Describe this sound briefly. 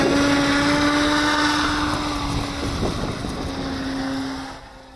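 Model autogyro's motor, propeller and rotor swelling as it comes in close over the field, with a whine that slides slowly down in pitch.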